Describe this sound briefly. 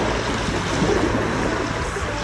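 Small sea waves lapping and washing against shoreline rocks.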